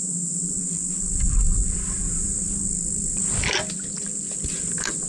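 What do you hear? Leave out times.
Steady high-pitched buzzing of insects in the mangroves, with a few sharp clicks and knocks from a spinning rod and reel being handled.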